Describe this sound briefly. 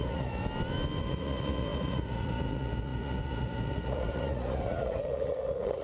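Radio-controlled model airplane's propeller engine running, heard from a camera on the plane itself, with heavy wind rush on the microphone.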